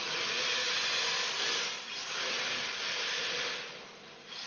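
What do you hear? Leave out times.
Radio-controlled MST drift car sliding across a tiled floor: a steady hiss of its tyres scrubbing on the tiles over the whine of its electric motor.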